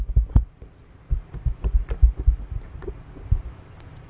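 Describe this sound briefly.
Slime being squished, stretched and poked by hand on a hard tabletop.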